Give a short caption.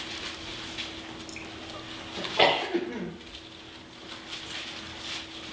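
Bible pages being turned and light paper rustling in a quiet room, over a steady electrical hum.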